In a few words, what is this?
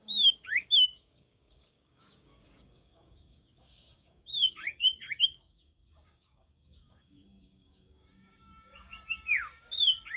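common iora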